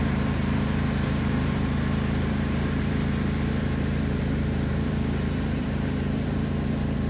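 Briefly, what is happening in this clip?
Riding lawn mower engine running steadily while the mower is driven.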